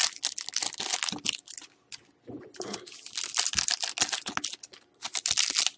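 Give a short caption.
Foil trading-card pack wrappers (Panini Rookie Anthology hockey packs) being crinkled and torn open by hand.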